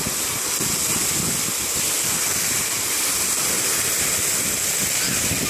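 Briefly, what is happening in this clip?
Wind buffeting the microphone, a ragged low rumble over the steady hiss of small waves washing on a shallow sea beach.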